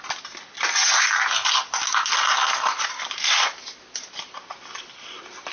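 A Panini sticker packet being torn open, the wrapper crackling and crinkling loudly for about three seconds from half a second in, then quieter rustling as the stickers inside are handled.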